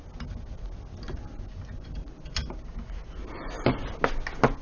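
Light clicks and taps of small metal parts being handled as the hot end's heater block assembly is fitted into the extruder's cooling block, with a denser run of knocks and scraping near the end.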